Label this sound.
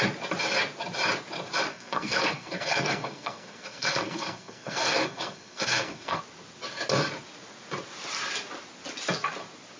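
crook knife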